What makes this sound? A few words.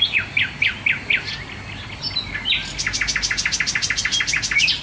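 sparrow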